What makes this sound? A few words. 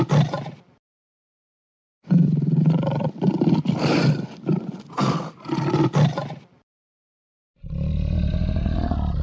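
lion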